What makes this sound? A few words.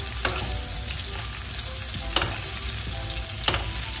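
frying meat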